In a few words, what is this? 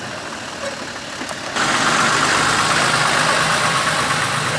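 car engine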